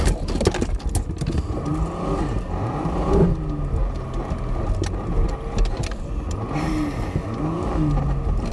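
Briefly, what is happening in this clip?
Van engine heard from inside the cab, its pitch rising and falling again and again as it crawls over a rough, rocky dirt track, over a steady low rumble.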